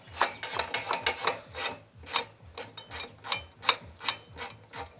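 Ratchet wrench clicking in quick, repeated strokes, about three a second, as it works the lower shock absorber bolt of a Sachs Speedjet RS scooter loose.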